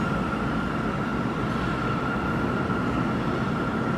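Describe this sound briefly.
New York City subway train pulling out and receding into the tunnel: a steady high-pitched wheel squeal over a low rumble that slowly fades.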